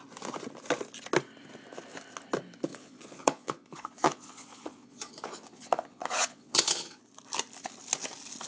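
Cardboard trading-card mini-boxes being handled and pulled out of their larger box: a run of light taps, clicks and scraping rustles, with a longer rustle about six seconds in.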